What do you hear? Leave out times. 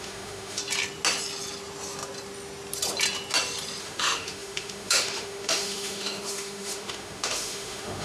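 A metal spoon clinking and scraping against a kadhai at irregular intervals as fried rice snacks are lifted out of the hot oil, which sizzles underneath. A steady low hum runs throughout.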